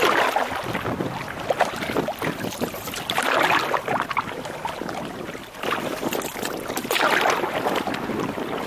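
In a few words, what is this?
canoe paddle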